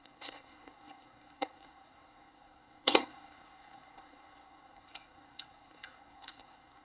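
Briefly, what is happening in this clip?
A Viola four-gang touch light switch being worked.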